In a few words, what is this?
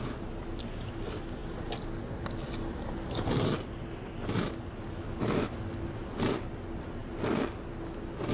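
cereal crunching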